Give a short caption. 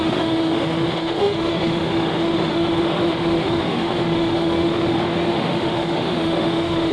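John Deere 4020 tractor's six-cylinder engine pulling under load while driving a flex-wing rotary cutter whose blades are mowing.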